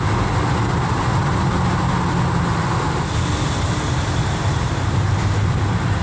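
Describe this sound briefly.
Steady low rumble with a hiss over it, an even background noise without breaks or distinct events.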